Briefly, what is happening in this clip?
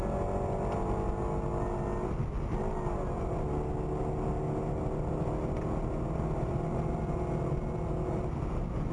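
HSV V8 heard from inside the cabin at full throttle.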